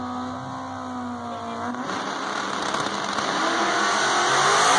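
Drag racing cars holding steady revs on the starting line, then launching about two seconds in: the engine noise turns to a dense roar that grows steadily louder, with the engine pitch rising as they accelerate down the track.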